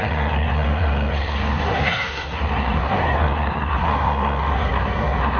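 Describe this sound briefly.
A string of diesel-electric freight locomotives passing one after another, engines running steadily under load with the train noise continuous throughout.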